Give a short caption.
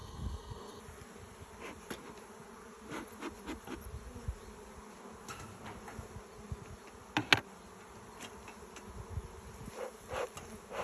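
A swarm of honeybees flying around beehives, a steady buzzing hum.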